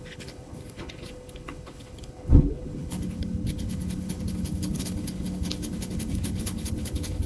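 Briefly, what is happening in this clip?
Small clicks, ticks and taps of tools working on tiny drone parts.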